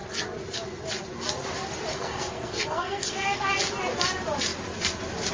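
A blade scraping scales off a large fish in short, rasping strokes, about two or three a second. Voices talk faintly behind it.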